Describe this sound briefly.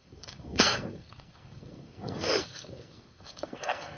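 Mountain bike riding over a rough dirt trail: irregular knocks and rattles from the bike.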